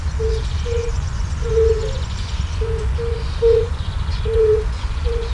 ROD Bażant, Aleja Spacerowa, Siemianowice Śląskie - firebelly toads, shots
small pond, nature reserve, the gentle sound of fire-bellied toads (Bombina bombina), a River warbler, unavoidable shooting from nearby, surrounding traffic drone
(Sony PCM D50, DPA4060)
Siemianowice Śląskie, Poland